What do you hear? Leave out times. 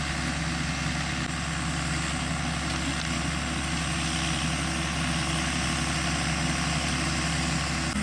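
John Deere 6920S tractor's six-cylinder diesel engine running steadily under load while pulling front and rear ploughs.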